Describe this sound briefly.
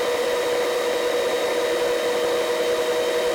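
Search-and-rescue helicopter in a hover: a loud, steady turbine and gearbox whine of several held tones over a rushing rotor noise.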